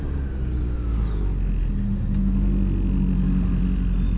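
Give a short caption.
Honda CB1100F inline-four engine running as the motorcycle rides at low speed, heard from the rider's seat.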